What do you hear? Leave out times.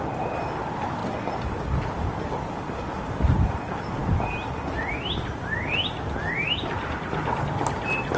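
A songbird singing faintly.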